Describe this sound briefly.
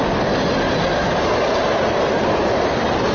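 Freight cars of a long mixed freight train (autoracks, centerbeam flatcars, covered hoppers) rolling past close by. Their steel wheels run on the rails with a loud, steady noise that does not let up.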